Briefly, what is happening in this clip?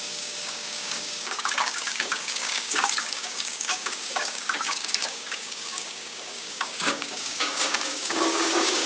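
Restaurant kitchen cooking sounds.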